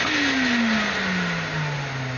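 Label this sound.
vacuum cleaner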